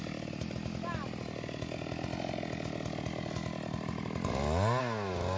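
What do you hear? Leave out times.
Stihl MS 382 two-stroke chainsaw cutting through a tree trunk.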